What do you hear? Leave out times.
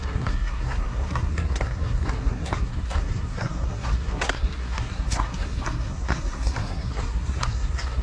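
Footsteps of a person walking on a paved path, a steady run of light steps over a constant low rumble.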